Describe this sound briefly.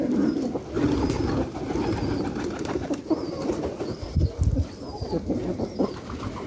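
A flock of domestic pigeons cooing continuously while feeding, many voices overlapping.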